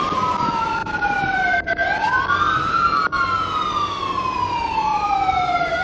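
Two emergency-vehicle sirens on a slow wail, each rising and falling over a few seconds and out of step with each other.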